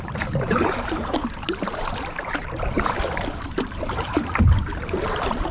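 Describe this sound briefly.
Creek water lapping and trickling around a kayak sitting on the water.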